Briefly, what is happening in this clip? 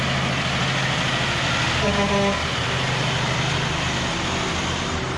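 Diesel engine of a heavy tractor-trailer pulling up a steep grade as it passes close by, a steady low drone.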